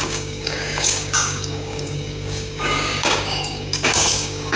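Metal spoon scraping and clinking against a steel bowl as it mixes soft crumbled roti and curry. A few sharper clinks come in the second half, over a faint steady hum.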